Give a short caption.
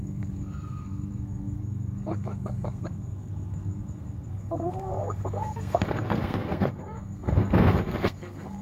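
Domestic hens clucking in quick runs of short pulses and calling.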